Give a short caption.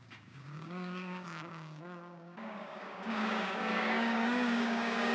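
Rally cars driven hard past one after another (a Lada VAZ saloon, a Peugeot hatchback, a Lotus Elise), engines revving high, the pitch rising and falling through gear changes. Each pass breaks off abruptly into the next.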